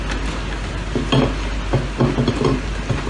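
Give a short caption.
Close-up eating sounds: chewing and crunching crispy fried chicken wings and picking food off a plate by hand.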